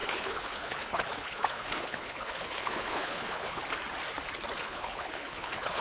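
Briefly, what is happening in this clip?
Small waves lapping and splashing against shoreline rocks: a steady wash of water that swells and eases.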